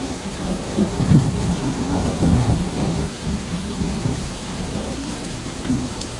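Rain falling steadily with low, rolling rumbles of thunder, a thunderstorm sound laid under the closing card.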